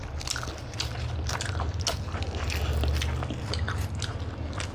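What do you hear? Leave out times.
Close-miked chewing and biting of egg rolls, with irregular sharp clicks and crackles over a steady low hum.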